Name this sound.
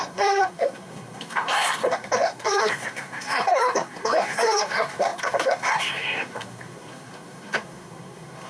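baby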